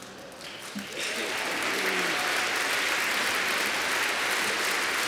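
A strummed acoustic guitar stops right at the start, then a hall audience's applause swells up about a second in and holds steady.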